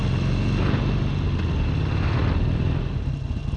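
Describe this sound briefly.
Harley-Davidson Sportster Seventy-Two's 1200 cc air-cooled V-twin running under way on the road.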